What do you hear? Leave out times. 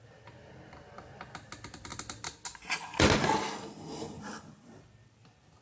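Multimeter probe tips tapping and scraping across motherboard solder joints and components, a run of light irregular clicks.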